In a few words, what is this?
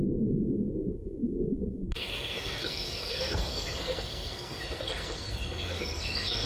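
water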